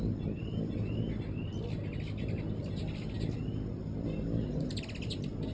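Hummingbirds calling: a few short rising chirps, then bursts of rapid, high chattering about two, three and five seconds in, over a steady low background rumble.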